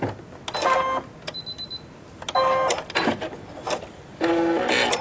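Electric sewing machine running a decorative blanket stitch, in three short half-second runs with pauses between as the applique is guided around its curves.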